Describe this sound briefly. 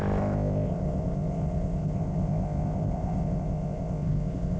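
Kawasaki Z650's parallel-twin engine under way at a steady throttle.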